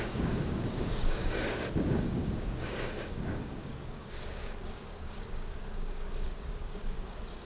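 Crickets chirping steadily, a quick, regular chirp about four times a second. A few faint soft swishes come in the first half.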